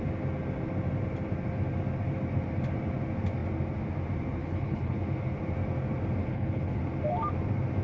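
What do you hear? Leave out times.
Large John Deere tractor's diesel engine running steadily under way, heard as a constant drone inside the closed cab.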